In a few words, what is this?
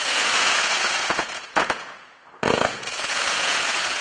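fireworks cake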